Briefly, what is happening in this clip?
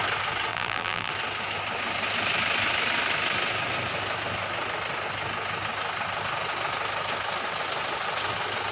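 Engine of a locally built machine van running steadily at idle.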